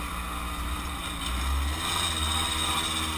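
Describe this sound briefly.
Kreidler moped engine running while ridden, its pitch stepping and gliding up and down with speed and gear changes, over a low rumble of wind and road noise on the microphone.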